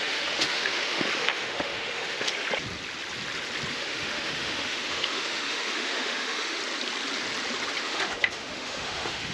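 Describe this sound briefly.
Small mountain stream running and trickling over stones, a steady rush of water.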